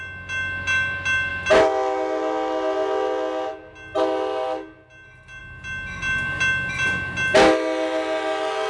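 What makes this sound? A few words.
train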